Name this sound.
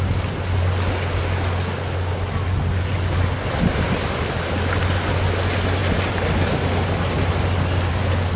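boat engine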